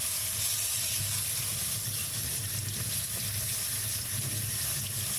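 Kitchen tap running onto a sealed roll-top dry bag held in a stainless steel sink: a steady rush of splashing water with a low rumble.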